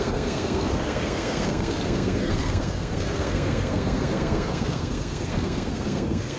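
Helicopter running on the helipad: a loud, steady rotor and engine noise.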